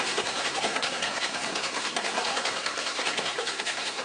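Milkshake being shaken hard in a sealed shaker container, the contents sloshing and knocking inside in a rapid, even rhythm.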